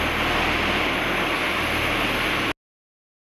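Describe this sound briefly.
Steady loud hiss of industrial compressed-air equipment, with a low machine rumble underneath.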